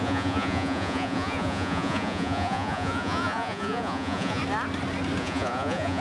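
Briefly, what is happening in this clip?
Steady, loud low drone of fairground machinery running.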